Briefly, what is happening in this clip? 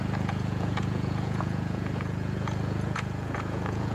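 Motorcycle engine running steadily as the bike climbs a rough, stony dirt track.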